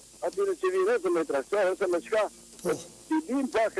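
A single voice singing in short phrases with held, wavering notes, with no instruments showing.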